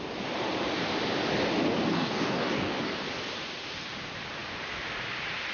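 Sea waves breaking on a shingle beach: a surge of surf that builds about a second in and eases off after about three seconds into a steadier wash.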